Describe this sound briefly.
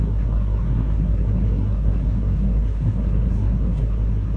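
Komatsu PC210 excavator's diesel engine running steadily, heard from inside the operator's cab as a constant low drone, with a few faint clicks.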